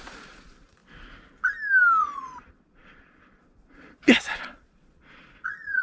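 Two falling whistles, each about a second long, the hunter's whistle signal to his hunting dog. Between them comes a single sharp snap, with faint rustling of brush.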